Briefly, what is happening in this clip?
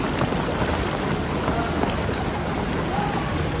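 Heavy rain falling steadily in a dense, even patter.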